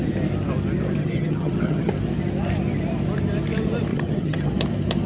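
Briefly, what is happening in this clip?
Steady low hum from an unseen machine under the faint chatter of people.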